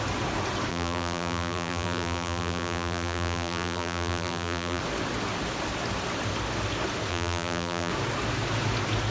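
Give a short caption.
Steady rush of running water from the stingray tanks' filtration and plumbing.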